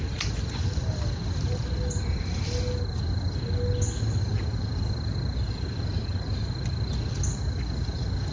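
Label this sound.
garden snips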